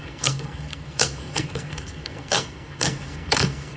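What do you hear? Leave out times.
Soft slime being squeezed and poked by fingers in a glass bowl, giving about nine sharp, irregularly spaced clicks and pops.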